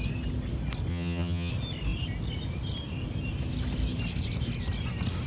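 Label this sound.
birds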